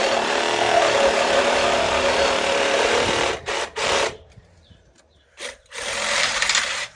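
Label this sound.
angle grinder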